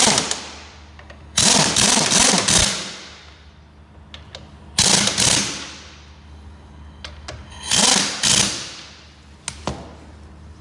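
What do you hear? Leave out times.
Pneumatic impact wrench hammering on a car wheel's lug nuts, driving them tight as the wheel goes on.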